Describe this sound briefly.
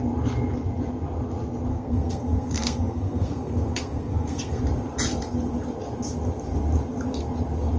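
Cooked shrimp shells being peeled apart by hand and eaten close to the microphone: many sharp clicks and crackles of shell and chewing, scattered irregularly, over a steady low hum.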